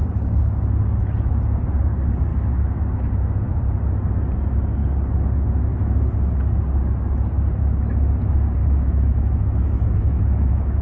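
Steady low rumble with a hiss over it, wind buffeting the microphone, without any distinct events.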